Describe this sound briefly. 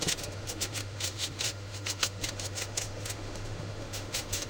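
Kitchen knife slicing red onions held in the hand into lengthwise strips: a long run of quick, crisp cuts through the onion layers, coming in runs with short pauses.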